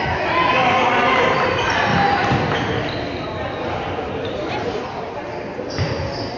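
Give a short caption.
Gym sound of a youth basketball game: a basketball bouncing on the hardwood court amid the chatter and calls of players and spectators, all echoing in the large hall.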